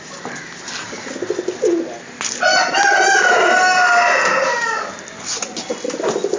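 A rooster crows once: one long call starting about two and a half seconds in and sinking in pitch toward its end. Pigeons coo low before and after it.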